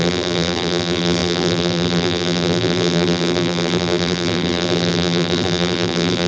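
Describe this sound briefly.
Airbus A380's Engine Alliance GP7200 turbofan engines running steadily at idle: a high, even whine over a constant rumble, with no change in pitch or level.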